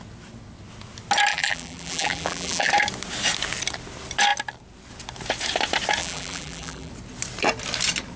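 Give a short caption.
Hard plastic parts of a dismantled kitchen mixer clattering and knocking as they are handled and dropped into the mixer's plastic housing: a string of irregular sharp clacks.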